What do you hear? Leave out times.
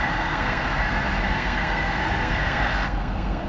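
Hafco TM-1740G centre lathe running and cutting an external thread on a high-tensile steel bar, a steady machine drone with the hiss and scrape of the tool in the metal. A few sharp clicks and knocks come first, before the cutting noise builds.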